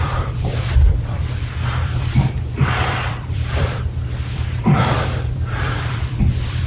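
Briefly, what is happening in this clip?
A man breathing hard while doing bodyweight squats.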